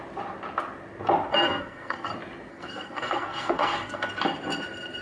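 Small nonstick frying pan handled and brushed with oil using a silicone pastry brush. A series of sharp knocks comes first, then clinks and scraping of the brush in the pan, and the metal pan rings faintly.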